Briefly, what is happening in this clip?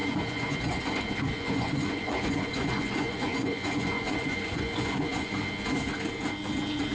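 Miele front-loading washing machine in its wash cycle, the drum turning wet laundry through the water: a steady hum with many small, irregular thumps and splashes.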